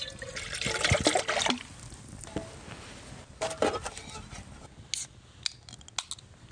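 Water being poured into a cooking pot to boil ramen, pouring for about two seconds, followed by a few short knocks and clicks.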